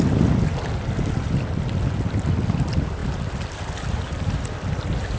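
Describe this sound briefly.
Wind buffeting the microphone in uneven gusts, a heavy low rumble, over small waves lapping on the rocky shore of a lake.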